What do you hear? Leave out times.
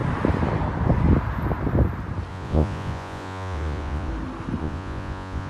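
Wind buffeting the microphone over the rumble of a receding train.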